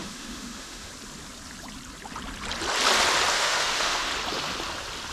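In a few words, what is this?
sea waves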